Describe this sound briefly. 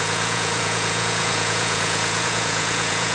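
Nissan 300ZX Twin Turbo's 3.0-litre twin-turbo V6 idling steadily.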